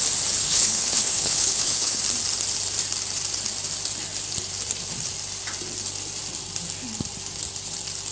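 Butter and a little vegetable oil sizzling in a frying pan as the butter melts: a steady hiss that slowly grows quieter.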